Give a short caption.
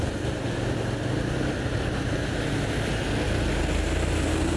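Motorcycle engine running at road speed under steady wind and wet-road noise.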